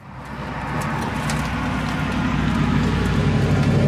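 Steady low engine hum, fading in over the first second, with a few faint clicks.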